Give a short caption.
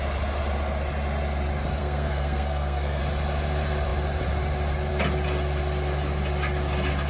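Bobcat 753 skid steer's diesel engine running steadily.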